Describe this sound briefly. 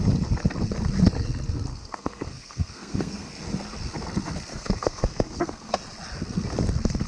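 Yeti SB150 mountain bike running fast down a rough dirt trail.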